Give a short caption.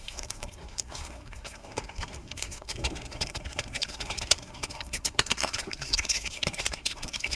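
Close-miked eating sounds: chewing and lip smacking on fish biryani rice and fried fish, heard as a dense run of small clicks.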